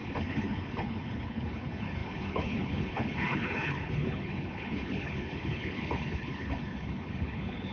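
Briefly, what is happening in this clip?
Passenger train coaches rolling past close by as the train departs.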